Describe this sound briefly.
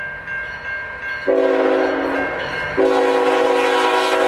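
Freight locomotive air horn sounding a multi-note chord in three blasts as CN ET44AC Gevo units pass close by.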